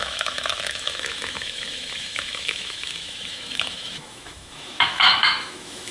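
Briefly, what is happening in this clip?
After a faint steady hiss, liquid is poured into a vessel in several pours, each rising in pitch as the vessel fills.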